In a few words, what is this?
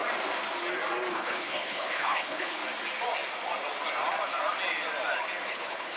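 race car engine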